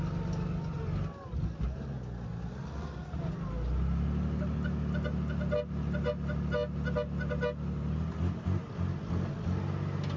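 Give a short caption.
Diesel dump truck engine running under the tipper's hydraulic hoist as the loaded bed of soil is raised.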